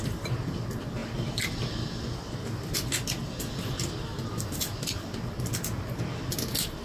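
Cooked shrimp shell crackling as it is peeled apart by hand: scattered, irregular faint clicks.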